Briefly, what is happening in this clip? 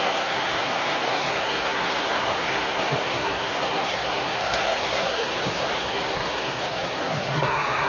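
O scale model trains rolling along the track.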